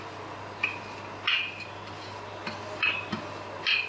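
Wooden rolling pin clicking against the countertop while flattening a large round of layered wheat-flour dough: about five sharp, short clicks at uneven intervals.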